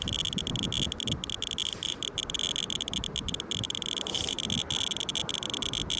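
RadiaCode-102 scintillation radiation detector giving its audible count-rate clicks, so fast and dense they merge into a high, crackling buzz with irregular gaps. The detector is held on uranium-bearing copper shale, and the elevated reading is climbing.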